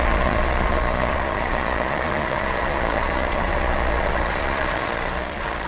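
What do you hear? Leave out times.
Volvo FH truck's diesel engine running as the truck pulls away and manoeuvres.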